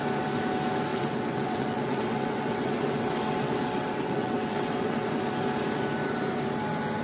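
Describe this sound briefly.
John Deere 6330 tractor running steadily under load with its PTO driving a John Deere 1365 disc mower-conditioner through tall reed canary grass, heard from inside the cab as a steady drone with a few constant tones.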